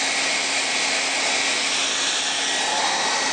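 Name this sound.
hair dryer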